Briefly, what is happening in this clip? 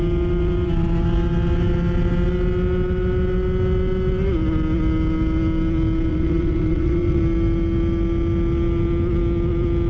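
Yamaha F1ZR's two-stroke engine, bored to 120cc, at full throttle on a top-speed run.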